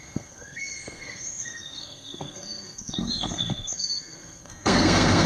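Wild birds chirping and calling with footsteps on a dirt forest trail. About four and a half seconds in it cuts abruptly to loud engine noise.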